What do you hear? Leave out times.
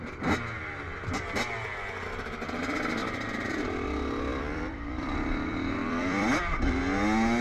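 Two-stroke dirt bike engines revving up and down.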